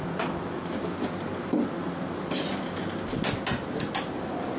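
Small steel parts clinking and knocking as a bolt is fitted through a slotted angle plate onto a TV wall-mount bracket: a dull knock a little under two seconds in, then several sharp metallic clicks.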